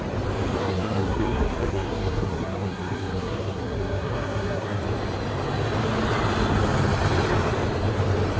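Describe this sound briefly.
CSX freight train's container flatcars rolling past: a loud, steady rumble of steel wheels on the rails.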